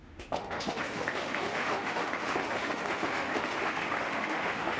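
Audience applauding steadily, starting about half a second in after a brief lull.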